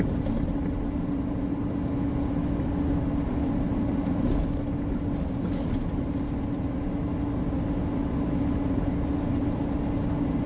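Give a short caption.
Inside a tractor-trailer's cab at highway speed: the truck's engine and tyres make a steady drone over a low road rumble, without change.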